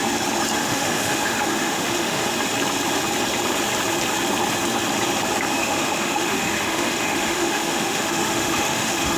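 Steady hiss of a large pot of ojri curry simmering on the stove, unchanging throughout.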